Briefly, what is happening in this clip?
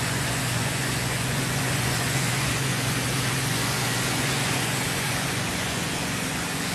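High-pressure car-wash lance spraying a steady jet of rinse water onto a car, a continuous hiss with a constant low hum underneath. This is the final rinse with demineralized water.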